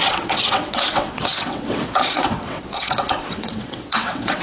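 Ratchet wrench clicking in short, repeated strokes as bolts are run down snug on a cover of a cast-iron tractor transmission housing.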